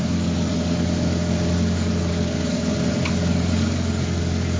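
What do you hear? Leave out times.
Self-propelled wheeled stump grinder's engine running steadily at working speed while its cutter wheel grinds into a tree stump.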